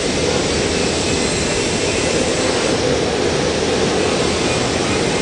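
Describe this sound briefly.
Steady noise of a welding shop: ventilation and fume-extraction fans running, with arc welding going on in the booths.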